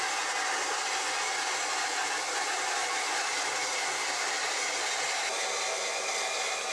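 Toilet tank refilling: a steady hiss of water rushing through the fill valve, its tone shifting slightly about five and a half seconds in. The noise comes from a flush not done all the way, as the owner puts it.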